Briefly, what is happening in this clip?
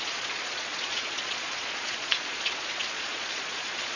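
Steady rain falling on window glass, a constant hiss of rain with many scattered louder drop taps.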